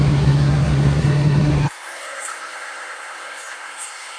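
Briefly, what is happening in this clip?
A steady low engine-like hum.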